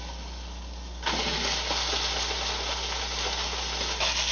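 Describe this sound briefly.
Ham slices laid into a hot oiled frying pan over the egg and spinach, with light clinks of utensil on pan.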